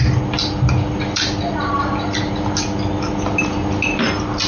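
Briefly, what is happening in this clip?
Close-miked eating: irregular wet mouth clicks and smacks of chewing, with light clinks of a spoon and chopsticks against a metal rice bowl. A steady high-pitched whine and a low hum sit underneath.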